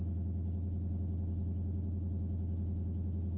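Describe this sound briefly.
2014 Dodge Charger R/T's 5.7-litre Hemi V8 through a Dynomax aftermarket exhaust, started from cold.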